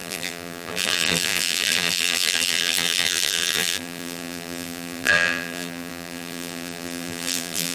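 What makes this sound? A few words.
kitchen utensils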